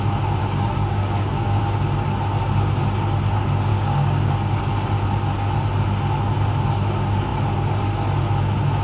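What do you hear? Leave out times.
Hoover Dynamic Next DXOA 68C3R-80 washing machine running an empty spin-only cycle, its drum turning slowly.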